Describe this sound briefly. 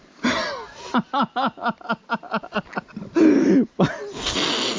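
A person laughing.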